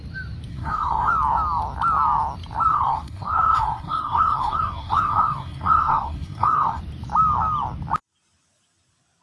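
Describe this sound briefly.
Zebra dove calling.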